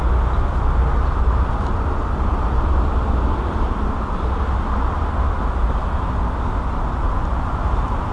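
Steady low outdoor background rumble, even throughout, with no distinct events standing out.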